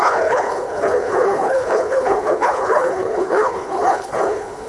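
Many caged dogs barking and yelping together in a dense, continuous chorus of overlapping calls.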